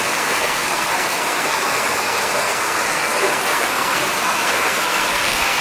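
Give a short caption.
Steady, unbroken rush of water, even and without breaks.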